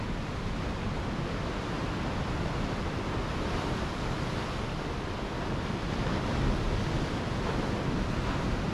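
Ocean surf breaking along the shore: a steady, even wash of noise with no single wave standing out, with some wind on the microphone.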